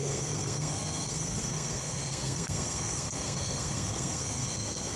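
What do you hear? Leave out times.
Steady high-pitched drone of an insect chorus in forest.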